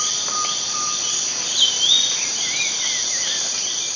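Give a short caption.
Amazon rainforest ambience: a steady, high-pitched insect drone.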